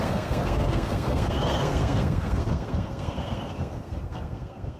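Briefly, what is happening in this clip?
Wind buffeting the microphone.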